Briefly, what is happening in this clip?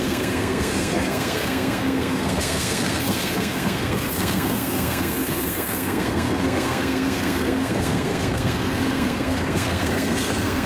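Freight train of ethanol tank cars rolling past at close range: steel wheels clicking over the rail joints in a continuous, steady rolling noise with a steady low hum underneath.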